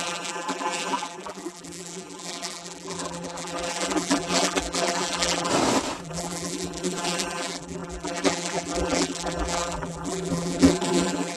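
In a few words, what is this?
wind noise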